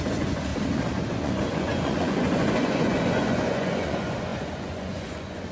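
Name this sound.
freight train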